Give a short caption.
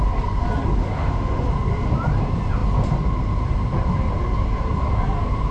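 Interior noise of a Singapore MRT train running at steady speed: a continuous rumble of the wheels on the rails, with a steady high hum over it.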